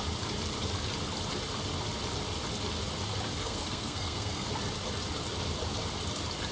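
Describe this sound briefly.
Heavy rain falling steadily, a dense, even wash of drops with no thunder.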